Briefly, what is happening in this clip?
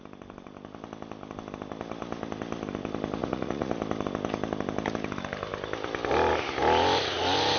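Gas-powered string trimmer engine.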